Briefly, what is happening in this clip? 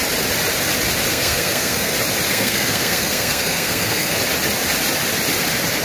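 Mountain stream rushing and splashing steadily between granite boulders.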